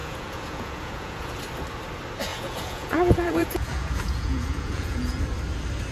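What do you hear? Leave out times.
Passenger train running, heard from inside the coach as a steady low rumble.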